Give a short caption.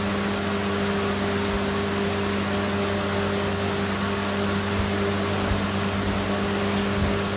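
A steady hum that holds one pitch throughout, with a few faint short ticks now and then.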